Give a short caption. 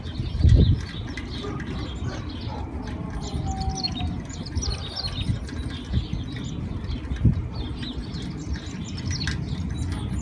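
Mountain chickadees calling over and over with short high chips and notes. Several low whooshes cut in.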